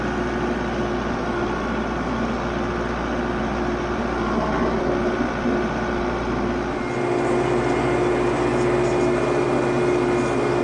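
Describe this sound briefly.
Compact Kubota tractor's diesel engine running steadily, heard from the operator's seat while hauling a loader bucket of gravel.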